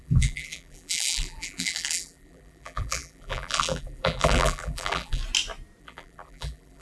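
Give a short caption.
A cardboard trading-card hobby box being slit open with a utility knife and handled, giving scattered scrapes, taps and tearing.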